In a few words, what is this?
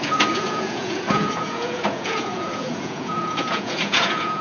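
forklift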